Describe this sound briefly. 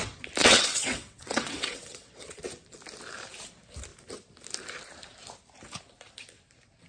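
Thick glossy slime being kneaded, squeezed and stretched by hand, giving irregular sticky crackles and pops as it folds and tears.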